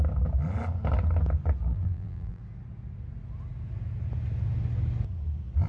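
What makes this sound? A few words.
car exhaust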